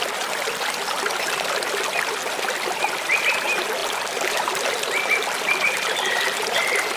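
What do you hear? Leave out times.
Nature ambience of a running stream, a steady rush of water.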